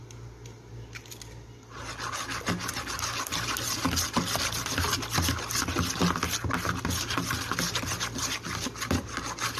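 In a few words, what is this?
whisk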